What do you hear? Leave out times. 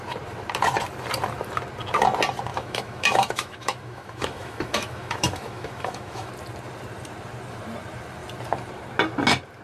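Crabs and leeks being stirred in a pot with a wooden utensil: an irregular clatter of shells and utensil knocking against the pot, over a steady background hum with light sizzling.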